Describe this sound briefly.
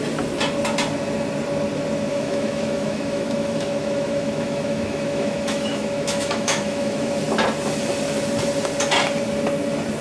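Metal cooking utensils knocking against pots and pans during food-truck cooking.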